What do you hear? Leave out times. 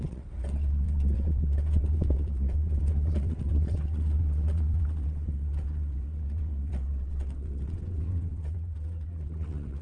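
Open-air safari truck's engine running as it drives, a steady low rumble with scattered knocks and rattles.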